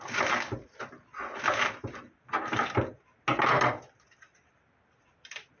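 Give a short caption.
Kitchen knife cutting through a bundle of green onions on a wooden cutting board.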